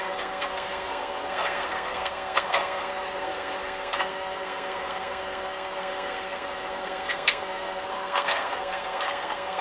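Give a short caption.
Slide projector running with a steady fan and motor hum, with scattered clicks and clacks of the slide mechanism changing slides.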